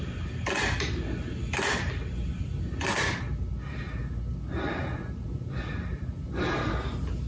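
Pasco mechanical-equivalent-of-heat apparatus hand-cranked slowly: four sharp clicks roughly a second apart, one per turn, followed by fainter soft rubbing sounds as the cranking eases off.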